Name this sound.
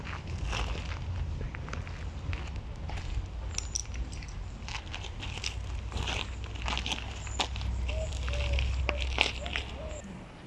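footsteps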